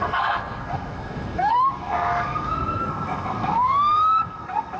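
Several police car sirens going at once as cruisers pass, sweeping up in pitch in short whoops and longer rising wails, loudest about 2 s and 4 s in. Two short horn blasts sound, one near the start and one about two seconds in.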